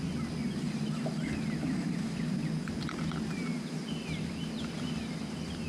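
Birds chirping in the background, short falling calls scattered throughout, over a steady low hum. A couple of sharp clicks come about two and a half seconds in.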